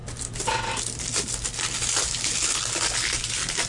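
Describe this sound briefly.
Plastic wrapping crinkling and tearing.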